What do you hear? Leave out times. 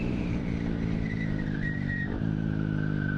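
Yamaha WR155's single-cylinder engine through a GP7 Max 4.1 aftermarket exhaust, pulling hard.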